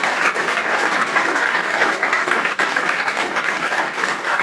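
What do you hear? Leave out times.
Audience applauding: many hands clapping at once in a dense, even stream of claps, starting sharply.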